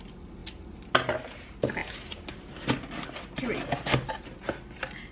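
A cardboard shipping box being handled and opened by hand: scattered knocks, taps and scrapes of cardboard against a wooden tabletop as the flaps are worked open.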